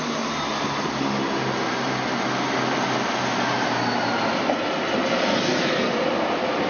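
Passenger train pulling in alongside the platform, its wheels running on the rails and growing louder as the coaches pass close by, about four and a half seconds in. A steady low engine drone can be heard through the first half.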